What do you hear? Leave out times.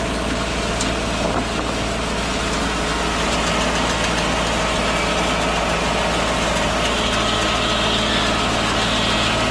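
Tractor engine running steadily as it drives a PTO sawmill.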